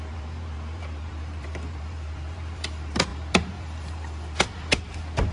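A run of sharp plastic clicks and knocks, starting about halfway through, as the Ford Explorer's master window switch cover is pressed and tapped down into the door armrest and its clips snap into place. A steady low hum runs underneath.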